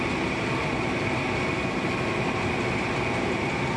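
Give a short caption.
Loud, steady din of a 2000 HP SCR electric drilling rig's drawworks and floor machinery running while pipe is run down into the hole.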